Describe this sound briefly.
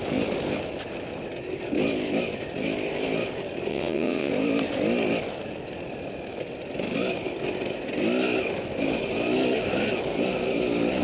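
Off-road dirt bike engine at racing speed, heard close up from an onboard camera, revving up through the gears again and again in rising pitch sweeps.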